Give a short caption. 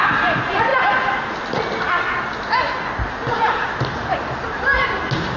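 Pitch-side sound of a women's football match.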